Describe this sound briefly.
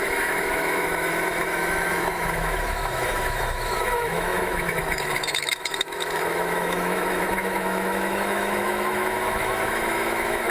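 Locost race car's engine heard from its open cockpit at racing speed. The revs climb and fall back a few times at gear changes and lifts.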